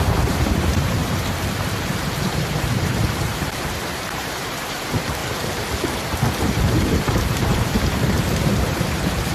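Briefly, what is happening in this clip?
Heavy rain pouring steadily onto a paved street, a constant hiss.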